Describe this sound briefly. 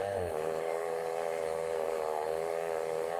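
Two-stroke gasoline chainsaw at full throttle, cutting deep into a large tree trunk.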